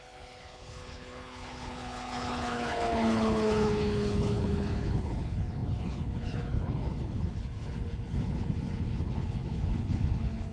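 Electric scale RC RV-4 model's brushless motor and 17x12 propeller in flight, a droning buzz that grows louder as the plane approaches and drops in pitch as it passes about three seconds in, then runs on steadier.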